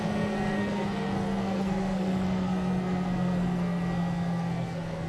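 Fantastic Fan roof vent fan running and slowing down as its pulse width modulator speed control is turned down from full speed: a steady whir with a motor hum that falls gradually in pitch and grows a little quieter near the end.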